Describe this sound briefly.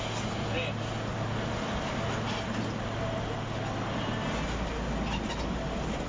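Intercity bus at highway speed heard from inside the cabin: a steady low engine drone with tyre and road noise.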